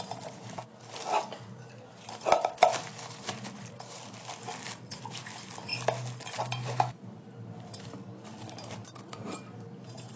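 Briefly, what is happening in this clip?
A metal cooking pot being handled.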